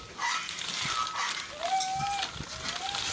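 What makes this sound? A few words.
animal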